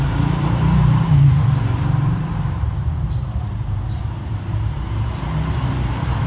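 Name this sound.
vehicle engine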